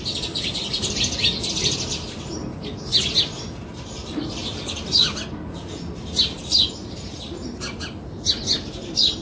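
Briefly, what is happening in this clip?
House sparrows chirping: many short, sharp chirps, one after another, thickening in places into bursts of overlapping chirps from several birds.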